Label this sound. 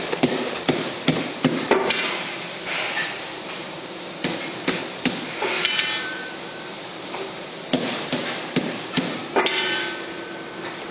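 mallet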